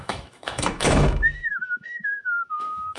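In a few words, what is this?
whistling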